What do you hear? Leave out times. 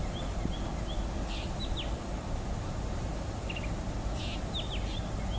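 Black drongo calling: a quick run of short, high notes.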